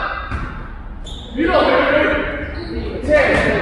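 Basketball bouncing on a wooden gym floor during play, with voices calling out, echoing in a large hall.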